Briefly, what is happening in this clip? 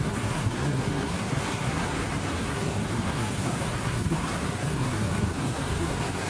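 Steady, loud rumbling noise of wind buffeting the microphone, heaviest in the low end.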